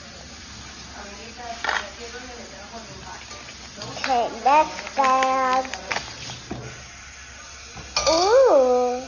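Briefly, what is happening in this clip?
A child's short vocal sounds, a few times, with the crinkle of a foil-lined paper packet being torn open and small plastic pieces clicking on a hard countertop.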